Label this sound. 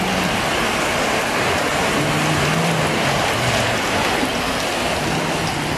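rain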